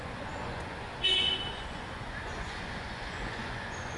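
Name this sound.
ambient noise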